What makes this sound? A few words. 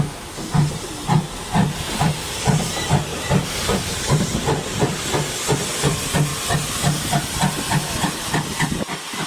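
steam locomotive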